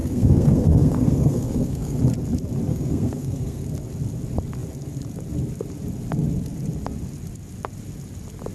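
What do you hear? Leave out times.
Rainstorm.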